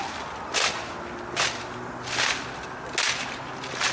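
Rifle drill by a Marine drill team: a sharp slap of gloved hands and rifles about every 0.8 seconds, in an even cadence.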